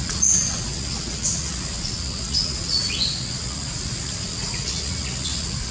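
Outdoor ambience: a steady high insect drone over a low rumble, with a few short bird chirps, one rising about two and a half seconds in.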